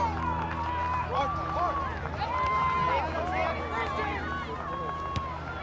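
Distant shouting and calling from several voices at once, players and people along the touchline of a soccer match, over a steady low hum. A single sharp knock comes near the end.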